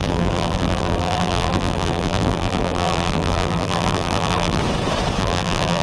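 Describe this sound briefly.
Airbus A320 jet engines running at idle as the airliner taxis slowly: a steady, unbroken roar with a constant low hum.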